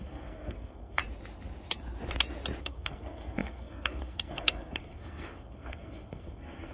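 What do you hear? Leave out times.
Footsteps on a dirt trail covered in dry fallen leaves.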